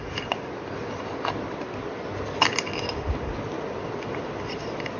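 A few light clicks and taps as a Canon 15-45 mm camera kit lens and its plastic cap are handled, the clearest about two and a half seconds in, over a faint steady hum.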